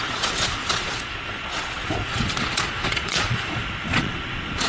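Dry twigs and dry grass crackling and snapping as they are handled and catch fire: a scatter of sharp clicks, the loudest about two-thirds of the way through.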